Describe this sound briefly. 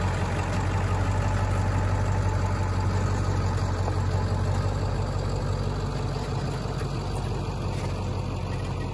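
Ford F-250 pickup truck's engine running at low speed as it backs up to and tows a travel trailer, a steady low drone.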